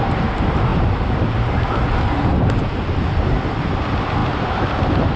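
Wind rushing over the microphone of a camera on a moving bicycle, over a steady low rumble of road and traffic, with one brief knock about halfway through.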